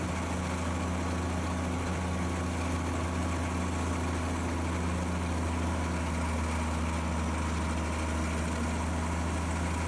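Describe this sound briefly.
Diesel engine of a Caterpillar E-series motor grader idling steadily.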